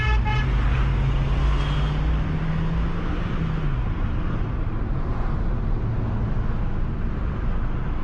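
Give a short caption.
Engine and road noise inside a Hyundai i20 driven fast through traffic.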